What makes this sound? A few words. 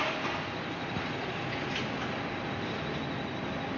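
street ambience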